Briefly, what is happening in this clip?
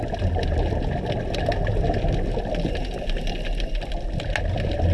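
Underwater ambience of a scuba dive.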